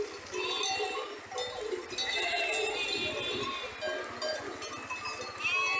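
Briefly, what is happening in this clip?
A flock of sheep bleating, many calls overlapping.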